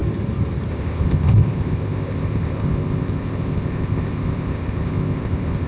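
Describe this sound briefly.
Road noise inside a moving car's cabin.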